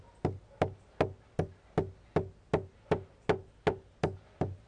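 Stone pestle pounding cinnamon bark in a stone mortar: a steady rhythm of sharp knocks, a little under three a second.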